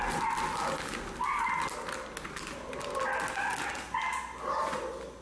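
A dog whining in about four short high calls, fading near the end, with light crackling from flour being poured out of its bag.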